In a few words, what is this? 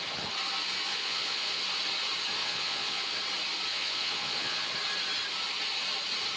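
band saw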